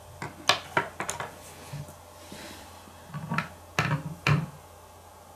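Plastic K'nex pieces clicking and knocking against a wooden tabletop as two small built sections are handled and set down. There is a cluster of sharp clicks about half a second in, and a louder cluster of knocks around three and a half to four and a half seconds in.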